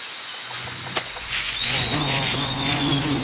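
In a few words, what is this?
fly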